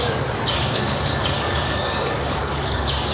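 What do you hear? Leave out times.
Many small birds chirping busily and irregularly in the trees, over a steady low rumble.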